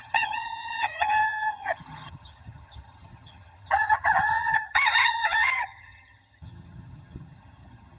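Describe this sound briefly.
Roosters crowing: four separate crows, each a loud cock-a-doodle-doo of several notes with the last one drawn out, with pauses between them.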